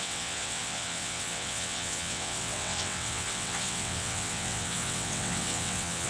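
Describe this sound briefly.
Karanji deep-frying in hot oil in a steel pan over a low flame: a steady, even sizzle broken by a few sharp pops of spitting oil.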